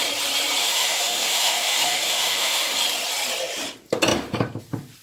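Stainless steel pepper mill grinding peppercorns: a steady rasping grind for nearly four seconds that stops abruptly, followed by a few light knocks.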